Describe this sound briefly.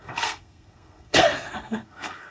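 A series of short knocks and clunks, with some rustling, as tools and gear are handled and set down on a block ledge.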